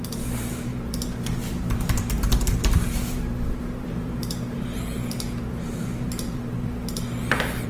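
Typing on a computer keyboard and clicking a mouse: scattered, light keystrokes and clicks over a low steady hum.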